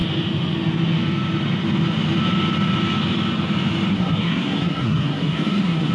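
Jet engines of an Airbus airliner taxiing on the apron, a steady rumble with a thin, even whine, heard through terminal glass.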